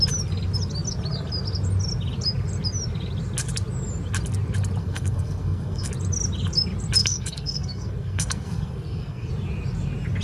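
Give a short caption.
Hen pheasant's beak pecking wheat grain from a small plastic pot held in the hand: sharp, irregular clicks.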